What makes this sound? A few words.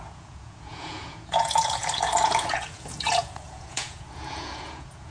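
water pouring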